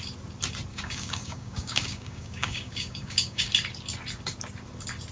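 A tabby-and-white cat eating from a bowl: faint, irregular chewing clicks over a steady low hum.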